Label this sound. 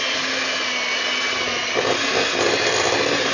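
hand mixer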